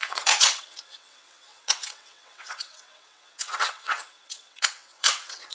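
Irregular light clicks and taps of plastic laptop parts being handled: the disassembled top case and its speaker assembly, with short bunched rattles among single clicks.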